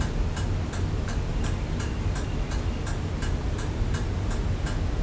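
Steady faint ticking, about three ticks a second, over a low room hum.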